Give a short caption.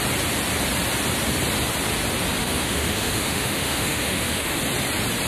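Loud, steady rushing of a waterfall's falling water.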